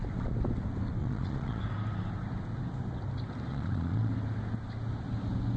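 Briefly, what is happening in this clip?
Wind buffeting the microphone, a steady low rumble that swells and eases throughout.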